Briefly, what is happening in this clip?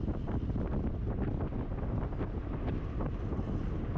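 Steady wind buffeting on a bike-mounted camera's microphone while riding a mountain bike at speed on a paved road, with tyre and road noise underneath. There is no clear single event, just a continuous low rumble.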